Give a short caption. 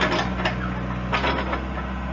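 Doosan DX55-9C mini excavator's diesel engine running steadily while the boom and arm move.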